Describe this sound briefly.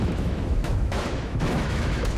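Continuous battle gunfire: many rifle and machine-gun shots crackling in quick, irregular succession over a low rumble.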